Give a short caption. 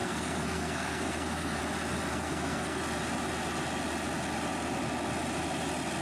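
Kubota diesel engine of a homemade crawler rotary tiller running steadily under load as the machine tills.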